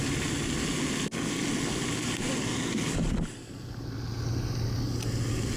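Wind buffeting the microphone for about three and a half seconds, with a heavy low rumble just before it cuts off abruptly. After that a steady low hum carries on.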